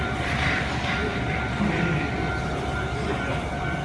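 Steady low rumble with a faint steady hum, the background sound of a covered Shinkansen platform.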